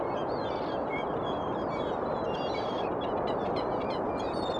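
Many short, high bird chirps over a steady, even hiss of outdoor background noise.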